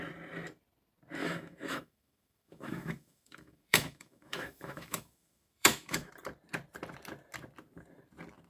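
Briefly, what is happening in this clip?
Plastic Optimus Primal action figure being handled, its limbs and parts moved: irregular sharp clicks and snaps of its plastic joints, with short rattling scrapes in between.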